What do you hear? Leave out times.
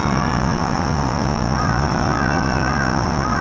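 Outdoor ambience of insects trilling steadily in one high, unbroken tone.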